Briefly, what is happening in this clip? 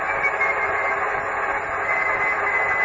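Radio receiver static.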